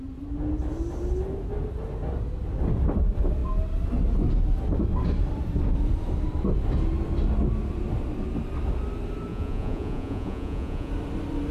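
Hanshin 5001-series 'Jet Car' electric train accelerating: the traction motors' whine climbs steadily in pitch, and the wheels knock over rail joints several times from about three seconds in.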